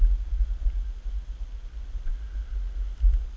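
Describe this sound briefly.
Low, uneven rumbling buffeting on the camera's microphone, typical of wind, with a few louder thumps as the camera moves.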